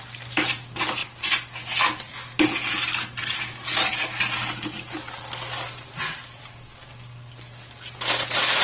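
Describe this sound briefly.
A metal scraper scraping old wax-ring wax off a plastic toilet flange, cleaning it for a new wax ring. The strokes are repeated.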